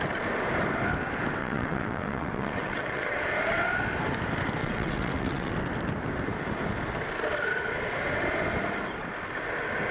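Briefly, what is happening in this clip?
Onboard sound of a HobbyKing Trooper 1/10 4x4 short-course RC truck lapping a paved track: its electric motor and gears whine, rising again and again as it speeds up out of the corners, over a steady rush of tyre and wind noise.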